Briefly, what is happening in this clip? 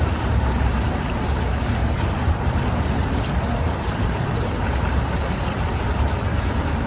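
Bubbler-style fountain jet gushing up and splashing back into its pool.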